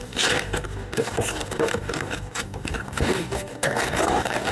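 Hands handling and opening a miniatures booster pack: rapid irregular clicks, taps and rustles of the packaging, with a longer crinkling rustle near the end.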